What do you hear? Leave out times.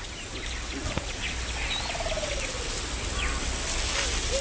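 Outdoor wildlife ambience.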